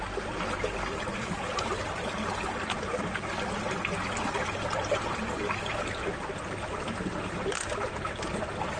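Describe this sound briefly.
Shallow stream trickling steadily over rocks.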